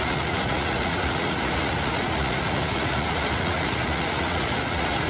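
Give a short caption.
Water pouring over the rim of a reservoir's bellmouth overflow and falling down the spillway shaft.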